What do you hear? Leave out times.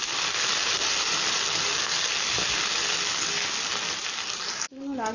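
Sliced onions sizzling in hot oil in a metal kadai, stirred with a spatula.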